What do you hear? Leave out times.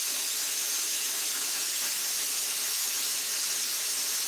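CNC plasma torch cutting through 11 mm plate: a steady, even hiss of the plasma arc.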